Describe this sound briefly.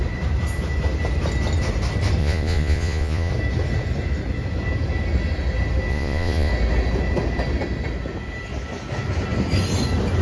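Freight train passing.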